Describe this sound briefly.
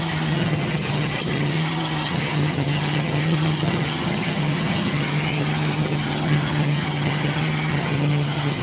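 DeWalt DCST922B 20V cordless string trimmer running steadily on its high speed setting, its nylon line whipping through grass and weeds.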